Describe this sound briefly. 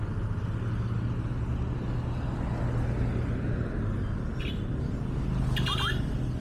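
Steady hum of road traffic on a city main road.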